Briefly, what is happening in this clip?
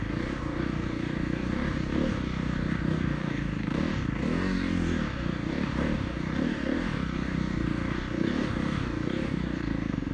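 Honda CRF250R dirt bike's single-cylinder four-stroke engine heard from on board while riding, the revs rising and falling over and over. Frequent short knocks come from the bike riding over rough, rutted snow.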